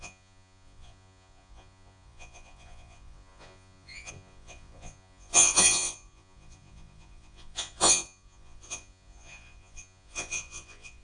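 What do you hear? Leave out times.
A metal spoon clinking and scraping against a drinking glass as a rainbow lorikeet works it with its foot and beak: light, irregular clinks.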